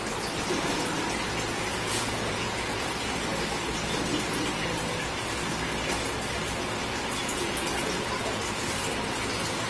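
Steady hiss with a faint low hum underneath and a few faint ticks.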